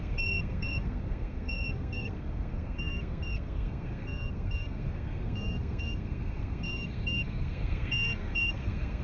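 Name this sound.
transmitter alarm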